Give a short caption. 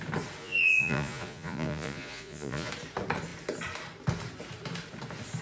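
Raw potato chunks being rubbed and turned by hand in an oiled roasting pan: irregular soft knocks and rustles.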